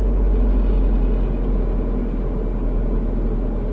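Steady cabin noise of a Diamond DA40 landing: engine and propeller drone at low power, with airflow hiss over the canopy and a strong low hum.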